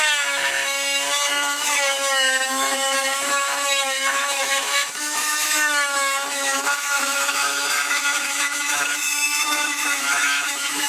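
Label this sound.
oscillating tool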